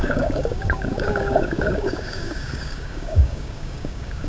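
Muffled underwater sound with the camera submerged: a scuba diver breathing through the regulator, exhaled bubbles gurgling, with scattered small clicks and a faint wavering hum about a second in.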